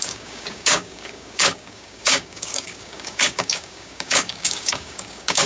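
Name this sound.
slime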